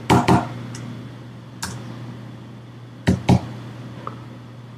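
Computer keyboard keys tapped a few at a time: a quick pair of keystrokes, a single one about two seconds in, another quick pair near three and a half seconds and a faint tick after.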